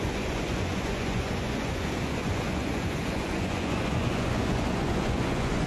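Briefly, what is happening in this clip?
Fast, silt-laden mountain stream rushing in white water over rocks: a steady, loud wash of water noise that does not change.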